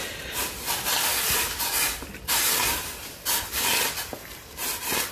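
Wooden spoon stirring lo mein noodles in a pot of boiling water, in several separate strokes that loosen the noodles so they don't stick together.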